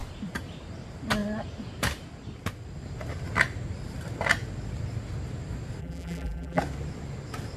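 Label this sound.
knocking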